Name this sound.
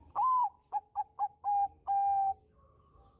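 zebra dove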